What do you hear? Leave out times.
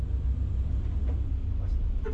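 Steady low rumble of a coach's engine and drivetrain heard inside the cabin, working uphill as the road begins to climb.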